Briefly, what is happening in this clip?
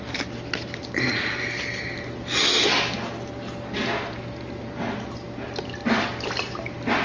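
Dog whining in high thin whines.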